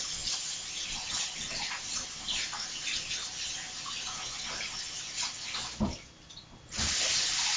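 Food sizzling in a frying pan on the stove: a steady hiss with scattered light crackles. A single thump comes about five and a half seconds in, then the hiss drops away for under a second and comes back louder.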